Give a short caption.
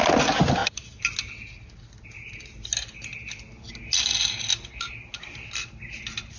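Cardboard toy packaging being handled, with light clicks and scrapes.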